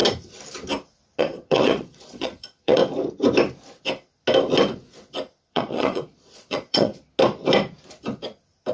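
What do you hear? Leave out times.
Clinks and scraping of metal parts as a homemade stud-and-nut puller is set up to press a new rubber-metal silent block into the Lada Priora's strut rod bracket.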